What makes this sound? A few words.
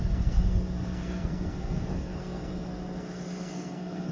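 boat engine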